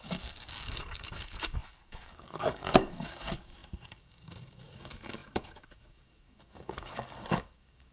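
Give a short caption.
Paper instruction leaflets rustling and cardboard packaging inserts scraping and knocking as a camera box is unpacked with cloth gloves. It comes in irregular bursts of crinkling.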